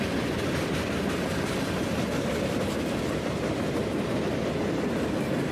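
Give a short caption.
Freight cars of a CSX manifest train, tank cars and boxcars, rolling past close by, their steel wheels rumbling and clattering on the rails.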